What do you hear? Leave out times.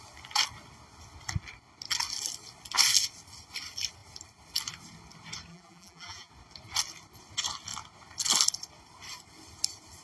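Dry leaf litter crunching and crackling in short, irregular crackles.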